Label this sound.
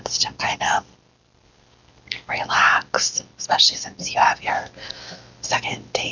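whispering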